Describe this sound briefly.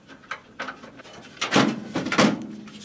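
Thumb screws being undone with small clicks.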